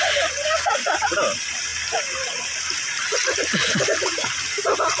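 Water splashing and sloshing in a shallow stream as a swimmer paddles and churns the surface with her hands, over a steady rush of flowing water, with voices mixed in.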